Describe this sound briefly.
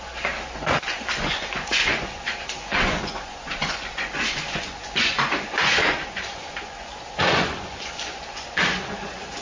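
Irregular knocks, clunks and crinkles as a shrink-wrapped case of plastic water bottles is unpacked and the bottles are stacked into a refrigerator, with door thumps among them.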